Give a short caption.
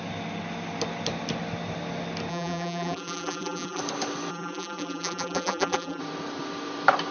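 A workshop machine's electric motor humming steadily, its pitch jumping to a new level several times.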